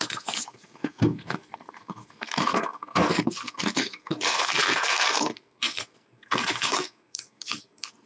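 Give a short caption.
Foil-wrapped Upper Deck hockey card packs and their cardboard hobby box being handled: irregular crinkling and rustling with light knocks as the packs are pulled out and stacked.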